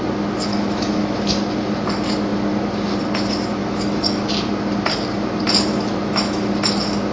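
A puppy's claws clicking and tapping on a tile floor as it scrambles up and paws about: about a dozen sharp light clicks at irregular intervals, over a steady low hum.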